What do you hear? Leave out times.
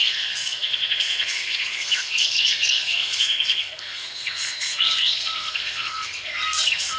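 Many small birds chirping and twittering together, a dense chorus of quick repeated chirps and trills.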